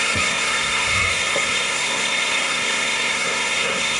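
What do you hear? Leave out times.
Hot-air rework station's blower running steadily: a constant hiss with a thin whine.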